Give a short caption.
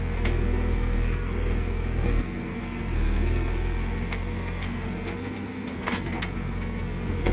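Backhoe loader's diesel engine running as the boom works, its pitch rising and falling with the load, with scattered sharp knocks.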